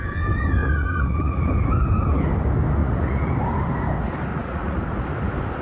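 Log-flume riders screaming together as the log plunges down the drop, with a heavy rush of wind on the microphone. From about four seconds in, a bright hiss of rushing, spraying water comes in.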